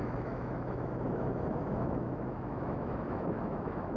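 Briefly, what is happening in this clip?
Motorcycle engine running as the bike rides over a gravel road.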